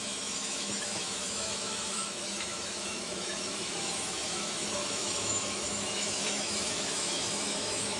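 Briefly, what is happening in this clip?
Steady machine-shop noise: a rasping hiss over a faint low hum, growing gradually louder.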